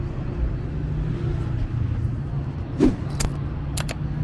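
Steady low rumble of street traffic, with a few sharp clicks in the second half, one of them a quick double click.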